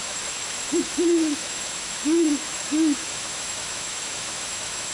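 An owl hooting: four low hoots, a short one and a longer one close together about a second in, then two more a little over a second later.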